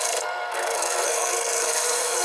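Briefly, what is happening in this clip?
A gouge cutting a spinning black cherry bowl blank on a wood lathe: a steady scraping hiss of shavings peeling off, easing off briefly many times as the cut lifts, over the steady hum of the running lathe.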